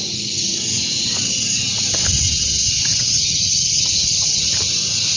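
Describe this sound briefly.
A steady, high-pitched chorus of insects, an even hiss that does not let up, with a few faint clicks.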